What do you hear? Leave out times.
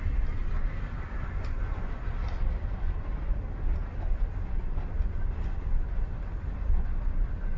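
Hino-engined intercity coach at highway speed, heard from the front of the bus.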